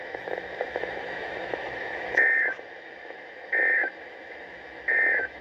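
NOAA Weather Radio broadcast heard through a receiver's speaker: steady radio hiss, then three short, loud buzzing data bursts about 1.3 seconds apart. They are the SAME end-of-message code that closes the weekly test.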